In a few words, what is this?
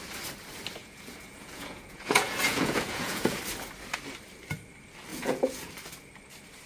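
wire mesh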